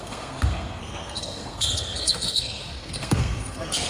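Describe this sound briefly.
Basketball bouncing on an indoor wooden court.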